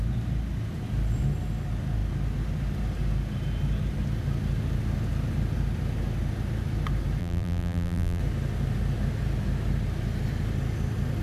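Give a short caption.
Audi R8's 4.2-litre V8 idling with a steady low rumble in slow traffic.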